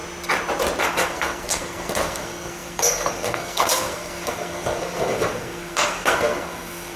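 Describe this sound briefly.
Tin snips working the edge of a COLORBOND steel fascia: a run of short, irregular metallic crunches and clicks from cutting and handling the sheet, over a faint steady hum.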